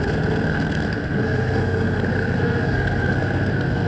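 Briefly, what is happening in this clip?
Custom motorcycle's engine running steadily while riding along at an even speed, with wind rushing over the microphone.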